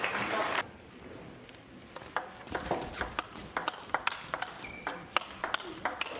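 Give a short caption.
Table tennis rally.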